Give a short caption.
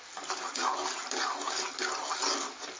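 Steel ladle mashing cooked rice in an aluminium pressure cooker, in repeated scraping strokes against the pot.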